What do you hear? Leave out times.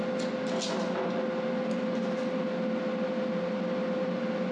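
Steady machine hum holding one constant tone.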